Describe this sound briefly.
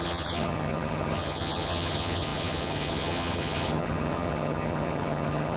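Aerosol spray can hissing in four bursts: two short ones.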